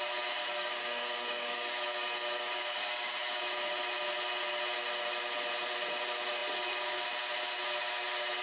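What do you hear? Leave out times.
Milling machine spindle running while an end mill cuts a slot in aluminium bar stock: a steady whine made of several steady tones.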